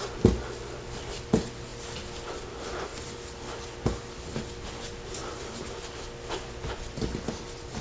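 Hands kneading floury pizza dough on a wooden tabletop, faint: a few soft thuds as the dough is pressed and turned, with light rubbing and rustling between them.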